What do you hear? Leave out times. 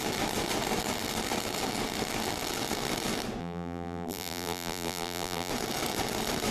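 Flux-core arc welding with a Millermatic 141 wire-feed welder, wire speed set too high for the voltage: a rough, choppy crackle as the wire keeps hitting the plate instead of burning in, the sign of no penetration.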